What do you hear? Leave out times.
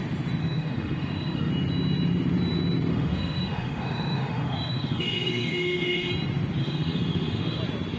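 Steady traffic at a busy road junction: car, auto-rickshaw and motorcycle engines and tyres passing.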